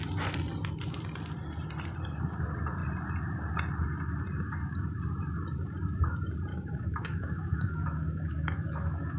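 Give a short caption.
Small fire of burnt straw smouldering under fish roasting on sticks.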